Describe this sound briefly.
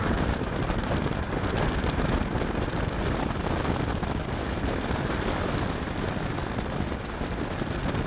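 Heavy wind buffeting on an outside-mounted camera microphone, over a BMW F10 535i's turbocharged straight-six and tyres running hard through an autocross lap.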